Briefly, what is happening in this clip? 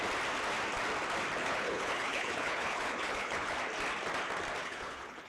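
Audience applauding.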